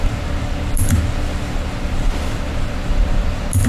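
Two short, sharp clicks at a computer, one about a second in and one near the end, over a faint steady low hum.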